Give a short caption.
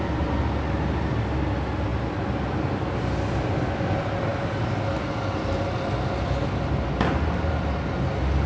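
Road traffic on a city boulevard.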